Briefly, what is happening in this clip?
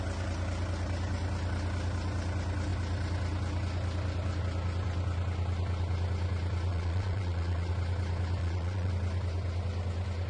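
Mitsubishi Fuso Fighter's 6D17 six-cylinder diesel engine running steadily.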